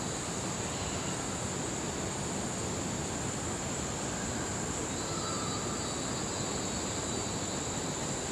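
Insects droning steadily in one unbroken high-pitched tone over a soft hiss.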